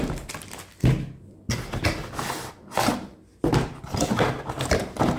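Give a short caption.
Cardboard retail box being opened and handled: irregular scraping, rustling and clicking of paperboard flaps and tabs as the inner cardboard tray is worked out.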